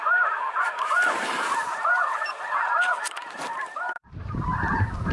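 Snow geese calling, a steady chorus of repeated high, yelping honks. About four seconds in, a low rumble joins the calls.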